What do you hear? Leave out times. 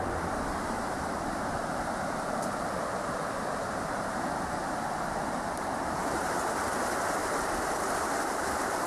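Floodwater rushing down a swollen river channel, a steady noise of fast-moving water.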